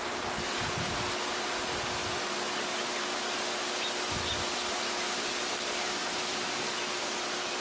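Steady outdoor background hiss with a faint, even hum, broken by a few brief low rumbles about half a second in and again about four seconds in.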